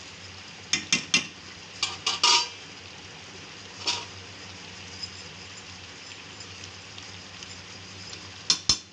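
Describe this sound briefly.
Vermicelli being stirred into boiling curry in a steel kadhai over a high gas flame.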